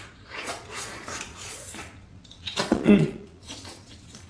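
Close-miked wet chewing and smacking of braised canned abalone in the mouth, a string of soft squelchy mouth noises, with a brief vocal sound about three seconds in.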